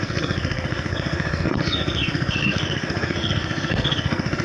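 A bird calling over and over in short falling chirps, two or three a second, over a low, evenly pulsing hum. Two sharp clicks stand out, one a little under two seconds in and one about four seconds in.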